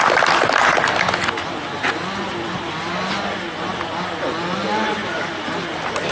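Audience applauding briefly, dying away after about a second and a half, then faint voices murmuring.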